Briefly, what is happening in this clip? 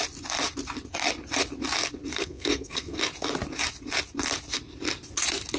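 Lumps of charcoal being bitten and chewed close to the microphone: a rapid, continuous run of sharp, brittle crunches, with a couple of brief pauses.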